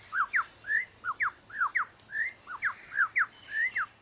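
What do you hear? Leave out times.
Superb lyrebird imitating chainsaw sounds.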